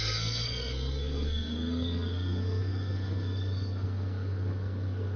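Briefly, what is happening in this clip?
A steady low engine drone.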